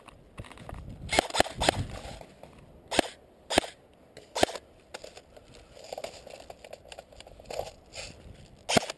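Airsoft guns firing: about a dozen sharp, single snapping shots at irregular intervals, in three clusters near the start, about three and a half seconds in and near the end, with rustling through undergrowth in between.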